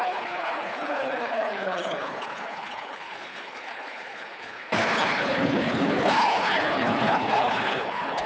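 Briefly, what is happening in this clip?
Basketball game sound in an arena: a ball bouncing and short sneaker squeaks on the hardwood court over crowd voices.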